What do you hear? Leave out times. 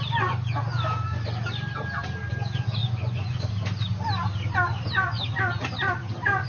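Chickens clucking.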